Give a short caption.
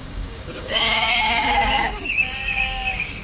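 Sheep bleating.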